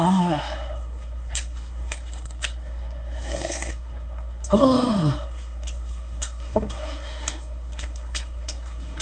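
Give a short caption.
Close-miked eating: chewing and biting on cup noodles and spicy bulgogi, with many small clicks, over a steady low hum.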